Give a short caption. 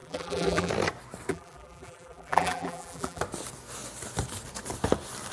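Utility knife slicing through packing tape on a cardboard box in several scraping strokes.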